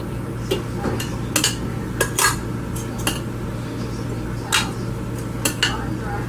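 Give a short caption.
Metal tongs clinking against a frying pan and a glass baking dish as browned meatballs are picked up and set down.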